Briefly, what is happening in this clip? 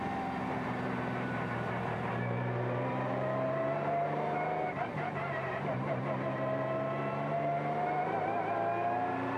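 Honda NSX GT3's twin-turbo V6 heard from inside the cockpit, held at steady low revs while rolling down the pit lane.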